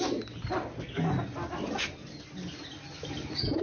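Domestic pigeons cooing low in a loft, with a single sharp knock about halfway. Near the end comes a loud flurry of wing flaps as a pigeon is grabbed by hand.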